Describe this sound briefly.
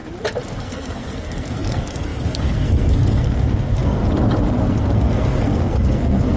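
Rain falling steadily.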